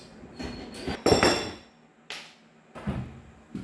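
Cordless power driver run in several short bursts under the base of a plastic bathroom pod, backing out the screws of its metal leg brackets.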